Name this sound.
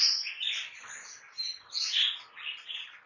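budgerigar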